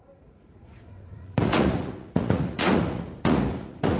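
Firecrackers going off in a quick, uneven run of loud bangs, about six in under three seconds starting one and a half seconds in, each trailing off in a short echo.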